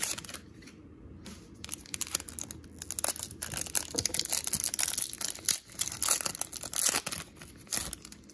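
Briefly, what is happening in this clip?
Foil wrapper of a Pokémon trading-card booster pack being torn open and crinkled by hand.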